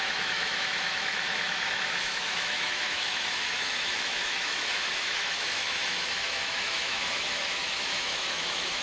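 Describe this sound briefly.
Band sawmill running steadily, its blade sawing lengthwise through a hardwood log on the rail carriage, a constant machine drone with a hissing cutting noise.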